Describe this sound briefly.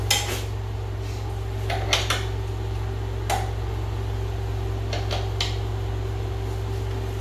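Hand tools working on the bolts of an ATV's front lower A-arm to remove it.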